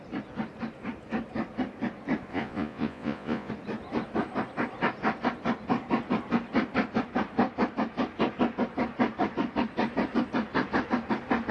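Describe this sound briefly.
Steam locomotive working.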